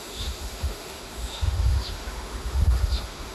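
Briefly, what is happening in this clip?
Small birds chirping in short, scattered high notes over low gusts of wind buffeting the microphone.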